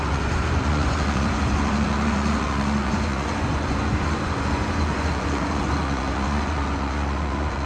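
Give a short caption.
John Deere 8650 four-wheel-drive tractor's diesel engine running at a steady low speed as the tractor drives slowly.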